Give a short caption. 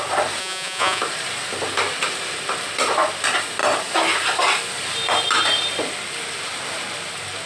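A perforated metal skimmer stirring and scraping thick spice masala in a metal kadai.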